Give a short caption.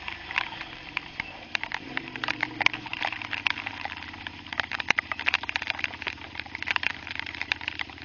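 Kawasaki KFX700 ATV's V-twin engine running at road speed.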